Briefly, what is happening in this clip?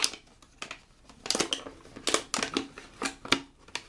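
Scissors cutting into a thin plastic pouch, with irregular crinkling and tearing of the plastic packaging as it is opened.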